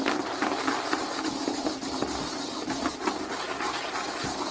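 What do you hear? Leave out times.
Toilet brush scrubbing the inside of a porcelain toilet bowl in sudsy cleaner: wet, scratchy bristle scrubbing.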